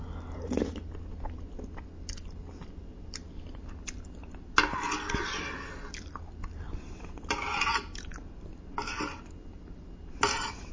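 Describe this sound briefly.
Close-miked wet chewing of soft egg omelette in chili sauce with melted cheese, with many small mouth clicks and smacks. In the later part there are short clusters of scraping and clinking from a fork on the plate as more food is cut and gathered.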